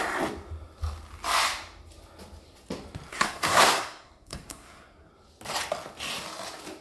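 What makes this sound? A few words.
plastering trowel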